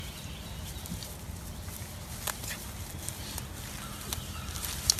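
Small dog rolling and wriggling on its back in grass: faint scuffing and rustling with a few short sharp clicks, over a low steady rumble.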